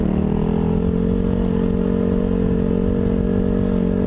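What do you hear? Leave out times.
2005 Honda CRF250R's single-cylinder four-stroke engine running while the dirt bike rides a dirt trail, its pitch stepping up and down with throttle and gear changes.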